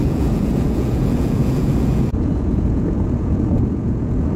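Road noise inside a moving car's cabin at highway speed: a steady low rumble of tyres and engine. About two seconds in, the higher hiss drops away abruptly and the low rumble carries on.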